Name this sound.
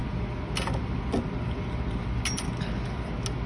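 clicks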